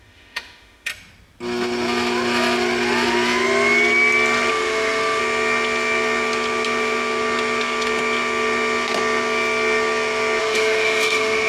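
Two short clicks, then a horizontal slow juicer's motor starts up about a second in. Its whine rises in pitch over a couple of seconds and settles into a steady hum: the juicer is being restarted in forward after being run in reverse to clear a jam.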